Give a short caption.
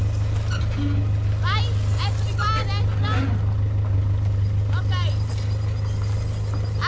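A motorhome's engine running low and steady as the vehicle crawls past at walking pace, with voices calling out over it.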